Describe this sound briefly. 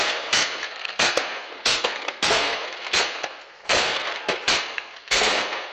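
100-shot firework cake firing.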